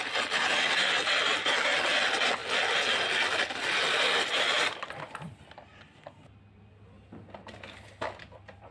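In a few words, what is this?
toy truck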